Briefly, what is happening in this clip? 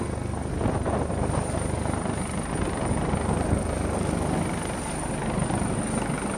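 MH-139A Grey Wolf twin-turbine helicopter hovering low and touching down, its main rotor running steadily with a high turbine whine.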